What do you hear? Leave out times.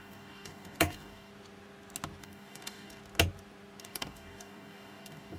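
Plastic LEGO-compatible bricks being handled and pressed together by hand: irregular sharp clicks, with a handful of louder snaps spread through, over a faint steady hum.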